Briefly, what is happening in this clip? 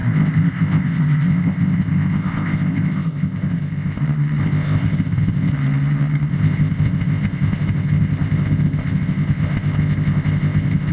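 A multirotor tricopter's three brushless motors and propellers humming steadily, heard from the onboard camera, with a rushing air noise and small pitch wobbles as the throttle is adjusted.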